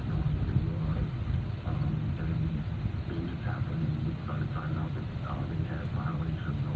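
Steady low rumble of a car's engine and cabin while it sits and creeps forward in slow traffic. Muffled speech from the car radio plays faintly over it.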